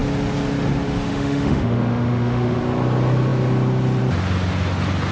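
Small motorboat's engine running under way, with a steady rushing noise over it. The engine's pitch steps up or down a couple of times.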